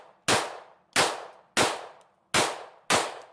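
Bersa Firestorm .380 pistol firing Freedom Munitions 100-grain remanufactured .380 rounds: seven shots in quick, even succession, about one every two-thirds of a second.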